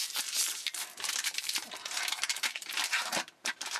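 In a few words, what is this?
foil wrapper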